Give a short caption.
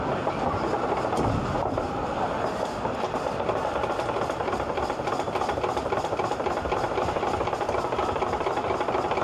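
Small steam barring engine running, its gear pinion driving the toothed rim of a triple expansion steam engine's flywheel to turn the big engine over. It makes a loud, steady, fast mechanical clatter.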